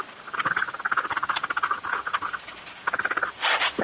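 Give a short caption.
Wooden stick stirring two-part resin in a small plastic mixing cup, scraping against the cup in stretches of fast, rapid strokes.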